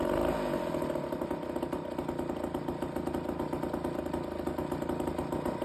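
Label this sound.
chainsaw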